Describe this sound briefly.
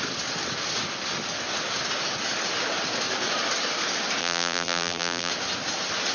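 Heavy rain falling steadily on a lake and the trees around it: a dense, even hiss with no thunder.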